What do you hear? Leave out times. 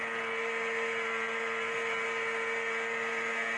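Snowmobile engine running at a steady cruising speed.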